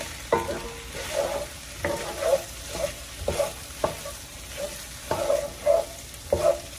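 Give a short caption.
Wooden spoon stirring and scraping vegetables in a stainless-steel wok, with repeated irregular strokes that make the pan ring briefly, over a steady sizzle of frying.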